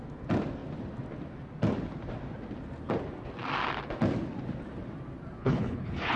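Aerial fireworks shells bursting in a steady sequence: five sharp booms about one and a quarter seconds apart, two of them followed by a short hissing rush.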